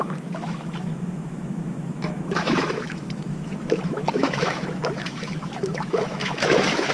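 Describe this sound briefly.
A hooked fish thrashing at the surface in the shallows, splashing water in several short bursts separated by quieter gaps.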